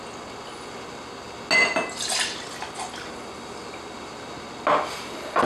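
Glass clink that rings briefly about one and a half seconds in, a faint splash just after, and a few light knocks near the end. This is glassware being handled as apple brandy is tipped from a small measuring glass into a mixing glass.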